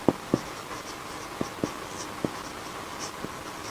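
Marker pen writing on a whiteboard: faint high squeaks of the felt tip on the board, with a few light taps as letters are started.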